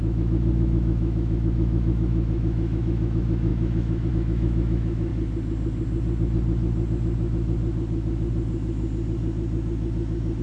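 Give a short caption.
2012 Ford Mustang GT's 5.0-litre V8 exhaust through GT500 mufflers, idling steadily shortly after a cold start.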